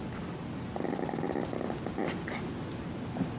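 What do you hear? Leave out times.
Small dogs making short growling, grunting noises in rapid pulses.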